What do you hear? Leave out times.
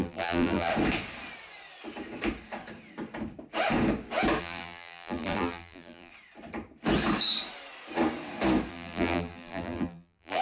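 Makita corded high-speed drill driving a 3-inch Phillips wood screw into a stud in several bursts with short pauses, the motor whining up as the trigger is pulled. The bit chatters and slips in the screw head: a standard Phillips screw camming out under a fast drill.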